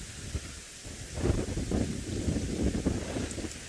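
Wind buffeting the microphone: an uneven low rumble that grows louder about one and a half seconds in.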